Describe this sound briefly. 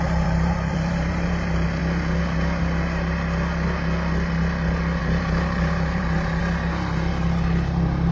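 Small petrol engine of a walk-behind rotary tiller running steadily under load as its tines churn the garden soil.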